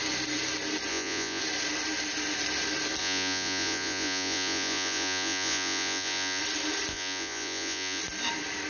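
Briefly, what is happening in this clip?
Electric arc welding inside a pipe: the steady hiss and crackle of the welding arc laying a pass along the joint's gap, over a continuous hum with a few steady tones.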